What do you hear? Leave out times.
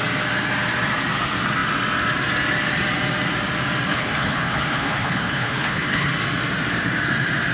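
Several model trains running on a layout: a steady whirr of wheels on the rails and motors, with light clicks.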